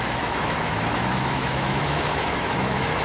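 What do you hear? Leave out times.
Early open-cab Unimog's diesel engine labouring under load as the truck crawls up a steep, rutted mud track, its pitch rising and falling with the throttle.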